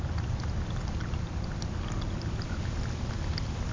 Soundscapes > Nature
flood stream 1 - black river - 01.16.26
A tiny stream formed from the river flowing past its bank sings with birds and wind.
river, stream, water, wind